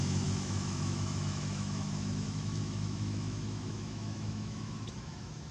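A distant motor engine drones steadily at a low pitch, slowly fading away and dying out near the end.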